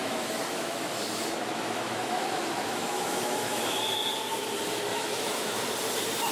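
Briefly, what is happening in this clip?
Keihan electric commuter train pulling out of the station: a steady rumble of wheels on rail with faint gliding whines from the traction motors.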